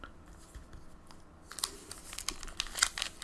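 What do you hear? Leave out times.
A Pokémon booster pack's foil wrapper being torn open and crinkled by hand.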